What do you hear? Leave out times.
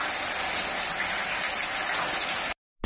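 Water from a hose spraying and splashing onto a bull's wet hide and the concrete floor, a steady hiss.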